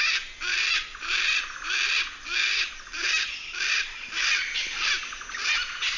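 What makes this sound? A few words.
animal calls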